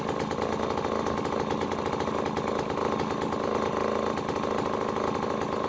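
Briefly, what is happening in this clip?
Homelite C-51 chainsaw cutting through an ash log, its engine holding a steady, fairly low pitch under load without bogging, which the owner puts at around 5,500 rpm in the cut.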